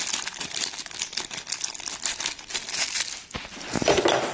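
Packaging crinkling and rustling as a door handle set is unpacked from its cardboard box, with a few louder rustles near the end.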